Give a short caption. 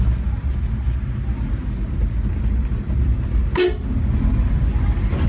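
Steady low engine and road rumble inside the cab of a Mitsubishi T120SS pickup on the move.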